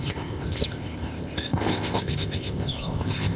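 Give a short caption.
Birds cheeping nearby with many short downward chirps, along with a few light knocks of hard plastic toys being handled and dropped into a plastic basket.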